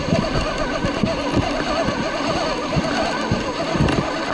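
A continuous warbling chorus of animal calls, with a few short knocks, the sharpest about a second in.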